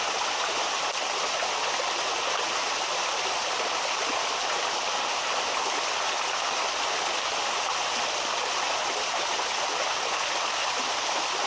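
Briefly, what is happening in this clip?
Small forest stream flowing: a steady, unbroken rush of water.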